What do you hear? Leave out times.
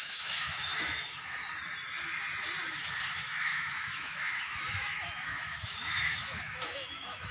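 A bird cawing again and again in short harsh calls, with children's voices at play around it.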